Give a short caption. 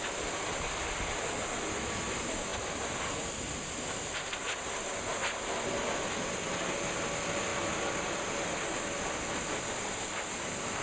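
Dog blow dryer blowing a steady, strong hiss of air with a faint steady motor whine underneath.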